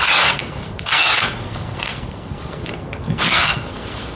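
Einhell TE-CD 18 Li-BL brushless cordless drill run in three short bursts while its keyless chuck is tightened onto a screwdriver bit.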